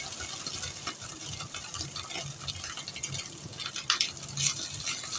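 Shredded boiled chicken sizzling in hot oil in a stainless steel frying pan, with scattered clicks and scrapes of a spatula pushing the chicken out of a glass bowl; the sharpest clicks come about three and a half and four and a half seconds in.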